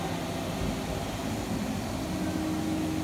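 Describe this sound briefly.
You-Ji YV-1200 vertical turning/milling center running an automatic tool change, its machine hum steady throughout.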